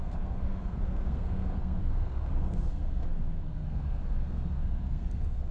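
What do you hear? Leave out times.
Inside a moving car.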